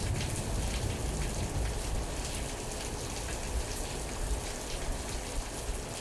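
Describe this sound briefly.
Steady rain falling, with individual drops ticking sharply.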